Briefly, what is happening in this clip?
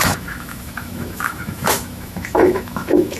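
A Pomeranian puppy licking at a ceramic plate.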